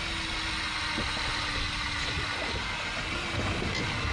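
Yamaha outboard motor idling with a steady hum, under a rush of wind and sea noise. There is a light click about four seconds in.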